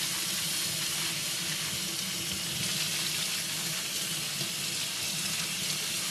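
Kitchen faucet running steadily, its stream splashing through a bunch of broccoli rabe held in the hands and onto a stainless steel sink as the greens are rinsed.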